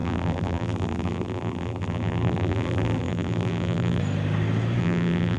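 Street traffic in a city: a steady hum of passing and idling cars, with one vehicle engine growing louder in the second half, its pitch rising slightly.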